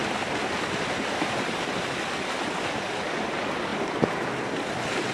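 Steady rushing outdoor noise, an even hiss like wind or moving water, with one short sharp click about four seconds in.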